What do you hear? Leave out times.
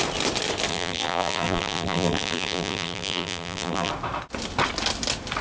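Steel trailer rails and supports being handled and shifted: clusters of metal clanks, knocks and scraping, broken by short quieter gaps.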